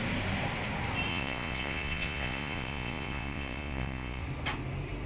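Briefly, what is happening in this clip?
Steady low rumble and hiss of road traffic.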